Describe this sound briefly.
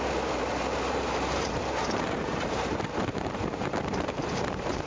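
Loud, steady road rumble with rattling and knocking from the trailer's drawbar and hitch, picked up by a microphone under the loaded trailer. A low drone from the towing BMW 525e E28's straight-six swells and fades a few times as it pulls the load.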